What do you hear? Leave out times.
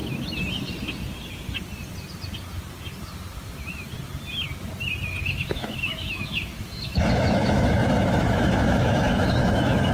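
Two long blasts of a hot-air balloon's propane burner.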